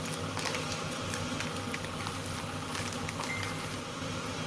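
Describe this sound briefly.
A steady mechanical hum with faint scattered clicks as raw shrimp are turned over by hand in a plastic tub.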